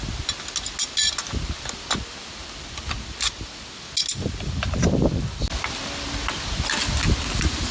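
Pliers and metal pipe fittings clinking and clicking as a submersible well pump's fittings are worked apart by hand: scattered sharp metallic clinks, with a stretch of dull handling noise around the middle.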